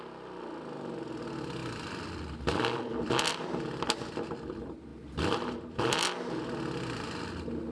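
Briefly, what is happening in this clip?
2019 Ford Mustang GT's 5.0 L V8 revved in place through a Roush axle-back exhaust.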